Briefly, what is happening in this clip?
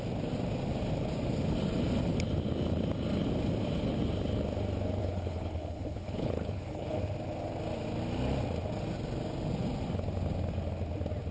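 Motorcycle engine running at riding speed on a gravel dirt track, buried in heavy wind buffeting on the onboard camera's microphone.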